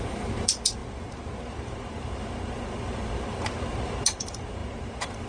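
Windmere DF-7 7-inch oscillating fan running with a steady low motor hum and airflow noise. A few sharp, light clicks come at irregular moments over it.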